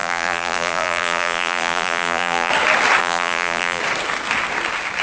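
Applause: dense clapping that starts suddenly and eases off a little near the end.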